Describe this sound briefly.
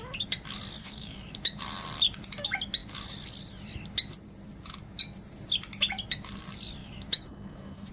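European starling singing.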